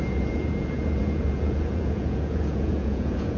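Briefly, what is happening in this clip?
Cabin noise inside a KAMAZ-6282 electric bus.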